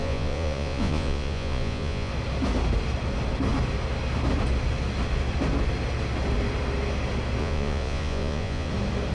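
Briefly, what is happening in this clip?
Diesel railcar running along the line, heard from on board.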